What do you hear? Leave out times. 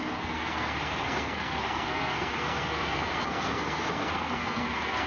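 Heil Durapack SST automated side-loader garbage truck working a curbside cart: the engine runs throughout while the hydraulic arm grabs and tips the cart, with a whine from the hydraulics, scattered knocks of the cart and arm, and air-brake hisses.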